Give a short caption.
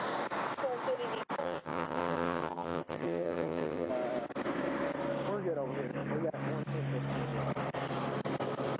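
Muffled, indistinct voices over a steady rushing noise, with the sound cutting out briefly several times.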